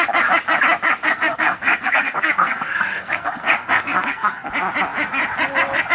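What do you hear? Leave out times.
A flock of Pekin ducks quacking.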